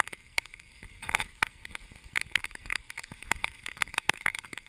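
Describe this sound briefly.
Heavy rain: a dense, irregular patter of raindrops striking close to the microphone, over a steady hiss of the downpour.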